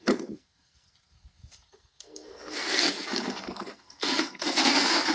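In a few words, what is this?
RC truck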